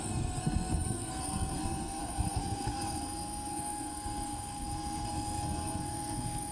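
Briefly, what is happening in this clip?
Small jet turbine engine of a radio-controlled F-16 model running on the ground.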